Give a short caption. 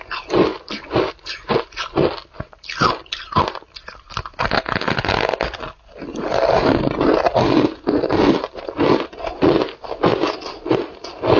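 Biting and chewing a block of compacted shaved ice dusted with matcha powder.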